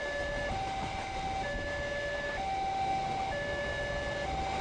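Level-crossing warning alarm sounding two alternating tones, a lower and a higher one, each held just under a second, over the low rumble of a passenger train passing the crossing.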